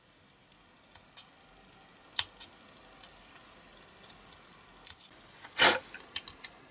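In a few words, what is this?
power tool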